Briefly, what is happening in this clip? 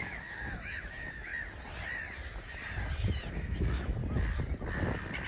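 A colony of black-headed gulls calling, with many short, harsh calls overlapping without pause.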